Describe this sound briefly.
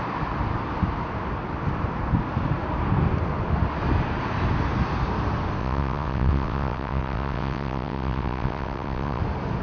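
Steady jet-engine noise from a Boeing 747-400 freighter taxiing at a distance, with strong gusty wind buffeting the microphone.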